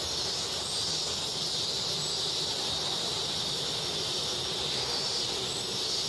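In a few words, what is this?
insects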